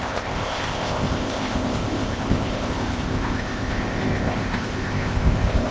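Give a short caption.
Wind buffeting the camera microphone, a steady low rumble with hiss, over faint voices of people.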